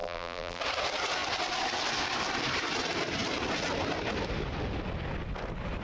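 Loud, steady jet noise from the Dassault Rafale C's twin M88 turbofans in afterburner, as the fighter passes close and pulls up into a climb. The higher part of the noise thins out near the end.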